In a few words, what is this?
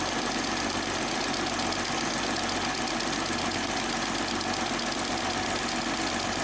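lathe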